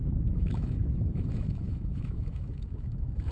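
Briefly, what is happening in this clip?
Wind buffeting a kayak-mounted camera's microphone.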